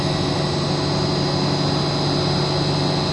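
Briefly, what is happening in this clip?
Water-cooled chiller plant running: compressors and circulating pumps giving a steady mechanical hum with several constant tones over a noise floor.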